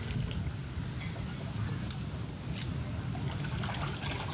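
A hooked patin (pangasius catfish) thrashing and splashing at the surface of a pond as it is reeled toward the bank. Bursts of splashing come about two seconds in and again near the end, over a steady low rumble.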